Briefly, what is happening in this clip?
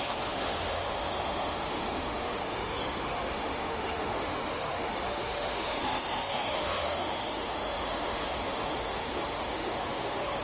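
Esky King 2 model helicopter flying, its electric motor and rotors giving a steady high whine.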